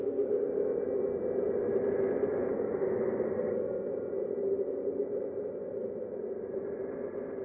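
A steady low rushing rumble with no clear pitch, easing off slightly in the second half.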